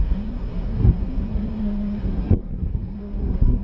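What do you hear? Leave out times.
CSX coal train rolling away, a steady low hum with rumbling underneath.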